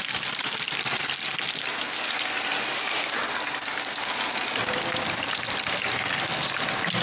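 Battered vegetables and green chili peppers deep-frying in a wok of hot oil: a dense, steady sizzle with constant small crackles and pops.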